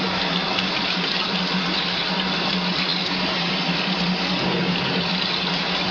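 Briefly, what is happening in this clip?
Tap water running steadily into a stainless steel sink, splashing over a plastic container held under the stream, with a steady low hum beneath.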